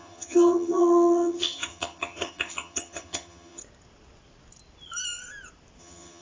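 A young kitten gives one high, rising-and-falling meow about five seconds in. Earlier comes a louder, steady, lower-pitched sound about a second long, followed by a quick run of about ten sharp clicks.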